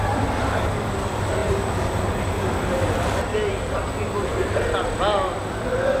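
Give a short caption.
Indistinct voices of several people talking over a steady low rumble.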